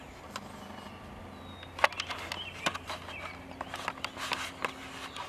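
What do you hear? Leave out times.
Outdoor ambience in a suburban yard: small birds chirping faintly and a low steady hum.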